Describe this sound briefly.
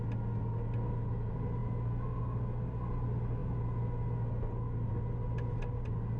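Snow-clearing vehicle's engine running steadily under load. Late on, the engine speed sags briefly.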